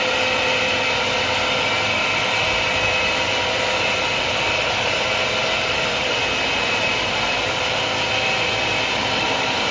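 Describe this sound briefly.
CNC router spindle running steadily while surfacing an MDF spoilboard, with a dust-collection vacuum drawing through the hose on its dust shoe: a loud, steady high whine with several held tones.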